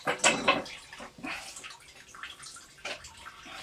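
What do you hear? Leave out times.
Hand-operated ratchet basket wine press being worked.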